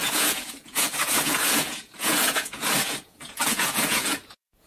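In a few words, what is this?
cabbage shredder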